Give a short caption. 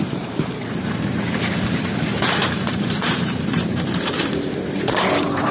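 Leaves and twigs being handled close to the microphone: rustling with a series of sharp, sudden crackles.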